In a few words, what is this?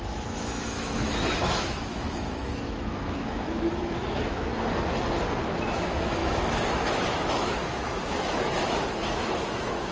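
subway train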